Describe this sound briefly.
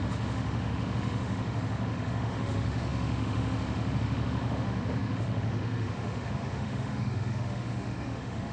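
Caterpillar C13 ACERT diesel engine of a 2009 NABI 416.15 transit bus running, heard from aboard the bus.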